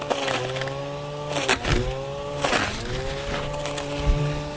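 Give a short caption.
Petrol string trimmer (brush cutter) engine running fast while cutting grass, its pitch dipping briefly and recovering again and again as the line bites into the grass, with scattered sharp ticks.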